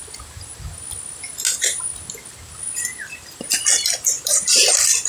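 Knife scraping and cutting fish: a few faint scrapes and clicks, then a run of quick scraping strokes in the last two seconds.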